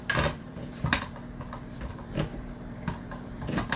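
Hand-crank spiralizer cutting a zucchini into spirals: irregular plastic clicks and knocks as the crank turns, the loudest right at the start, over a faint steady hum.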